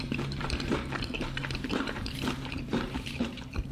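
Crisp fried crust of a sweet potato dumpling (gato patate) crackling in scattered small clicks as it is pulled apart by hand.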